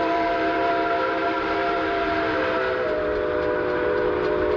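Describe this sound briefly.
Chime steam whistle of Chesapeake and Ohio 2765, a 2-8-4 Berkshire steam locomotive, blowing two long blasts with a brief toot between them; within each blast the pitch sags and lifts again as the whistle valve is worked.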